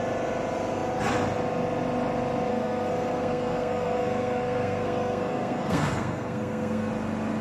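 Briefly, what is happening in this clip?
Hydraulic power pack of a 300-ton deep drawing press running through a pressing cycle: a steady machine whine whose pitch and strength shift a few times as the ram travels and takes the load. A few sharp clacks are spread through the cycle.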